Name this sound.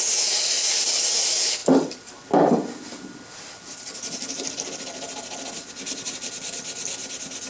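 scrubbing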